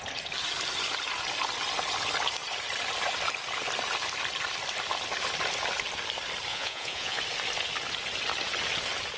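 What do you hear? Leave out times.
Whole mojarras frying in a pan of hot oil.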